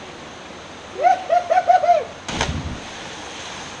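A person's wavering yell of five quick rising-and-falling notes, then about half a second later a jumper's body hitting the creek water with one sharp splash. Steady water noise runs underneath.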